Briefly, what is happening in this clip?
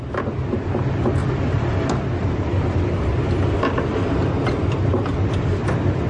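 Metal pick tool prying and scraping at a plastic push-pin clip, with irregular sharp clicks of metal on plastic over a steady low hum.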